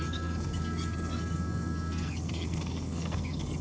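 A loud, steady low hum with many short, high chirps over it, and a pair of steady high tones that stop about two seconds in.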